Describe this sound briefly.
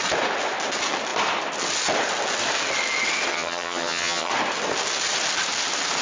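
Fireworks going off in a dense, unbroken barrage of crackles and pops, rockets and sparkling effects bursting one after another.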